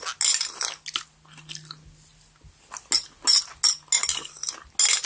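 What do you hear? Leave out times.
Close-up chewing of crisp raw radish microgreens with porridge.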